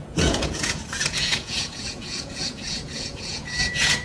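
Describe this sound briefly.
LEGO Mindstorms Rubik's cube-solving robot turning and flipping a cube: plastic cube layers scraping and clicking as the motors twist them, in a quick uneven series of rasping strokes.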